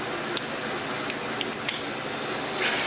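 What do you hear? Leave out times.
Bolts and a steel differential ring gear being handled on a bench: a few light metal clicks.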